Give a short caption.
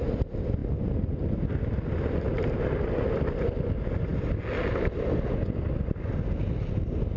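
Steady loud rush of wind buffeting a helmet-mounted camera's microphone, mixed with the rumble of skateboard wheels rolling fast on asphalt, with a few sharp clicks.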